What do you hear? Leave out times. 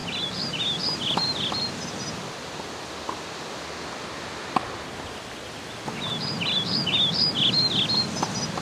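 A songbird singing outdoors.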